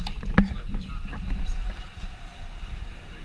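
Hands handling a plastic kart fuel tank as it is worked off the frame: a few light clicks and one sharp knock about half a second in.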